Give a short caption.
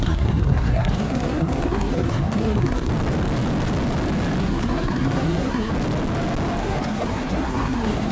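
Dense fireworks barrage, many aerial shells bursting so close together that they blur into one steady loud rumble and crackle.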